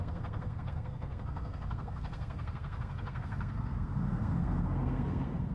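Narrow-gauge steam train running, a steady low rumble with a fast clatter over it, growing louder about three and a half seconds in and easing off near the end.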